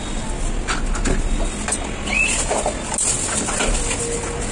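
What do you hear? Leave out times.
Scattered sharp clicks and taps from handling a spoon, a tea container and a packet beside a steel saucepan heating over a fire, over a steady low hiss.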